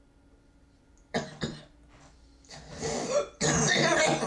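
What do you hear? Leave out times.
A man coughing.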